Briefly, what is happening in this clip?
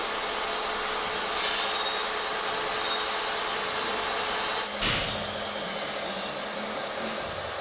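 Radio-controlled model tractor and truck running through dirt: a steady mechanical whine and rumble with a couple of held tones.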